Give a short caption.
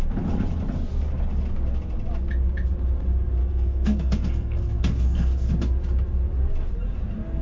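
Inside the cab of a Volvo B9R coach on the move: a deep, steady engine and road rumble with frequent small rattles and clicks from the cab fittings.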